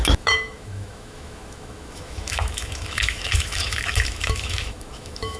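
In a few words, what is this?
whisk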